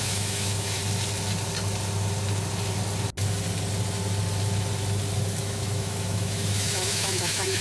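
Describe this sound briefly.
Bitter melon, wood ear mushrooms and carrot sizzling as they are stir-fried in an iron wok, a metal spatula scraping and turning them, over a steady low hum.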